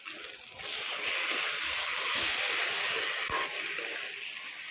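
Fish and potato pieces sizzling in hot oil in a metal wok as they are stirred with a steel ladle, the sizzle swelling about a second in. The ladle clinks once against the wok about three and a half seconds in.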